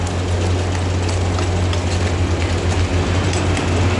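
A steady low hum, with scattered light clicks of small metal parts, bolts and bracket, being handled.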